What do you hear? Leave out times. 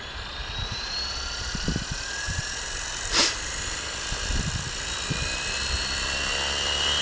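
Electric FlyWing FW450 V3 RC helicopter spooling up.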